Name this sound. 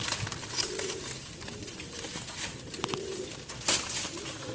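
pigeon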